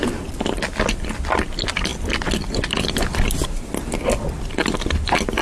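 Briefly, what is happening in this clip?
Close-miked eating sounds: crunching bites and chewing of cheesy macaroni with crisp browned bits, made up of many quick, uneven crackles.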